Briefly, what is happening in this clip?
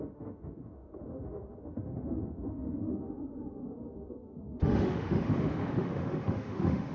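Thunderstorm: low rolling thunder over rain.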